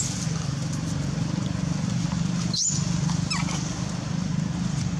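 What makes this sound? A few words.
animal squeak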